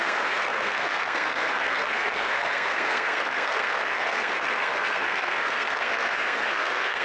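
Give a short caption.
Audience applauding: steady, continuous clapping from a large crowd.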